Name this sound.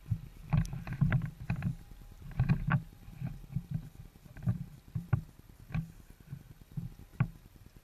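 fishing reel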